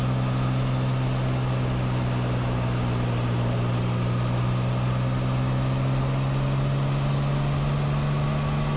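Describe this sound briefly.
Triumph Trident 660's inline-three engine running steadily under light throttle while the motorcycle cruises.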